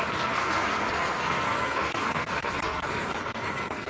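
A large audience applauding in a big hall: dense, even clapping that eases off a little toward the end.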